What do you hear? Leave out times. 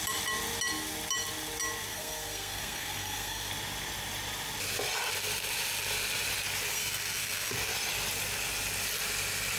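Chicken pieces and sliced red onion sizzling in hot oil in a frying pan.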